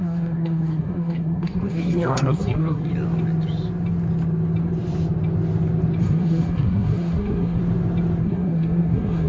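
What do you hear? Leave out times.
Truck engine running steadily, heard from inside the cab while driving.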